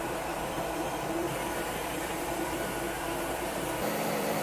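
Tronxy XY-2 Pro 3D printer running mid-print: a steady whir of its fans and motors as the print head lays down the first layer. The sound changes abruptly about four seconds in.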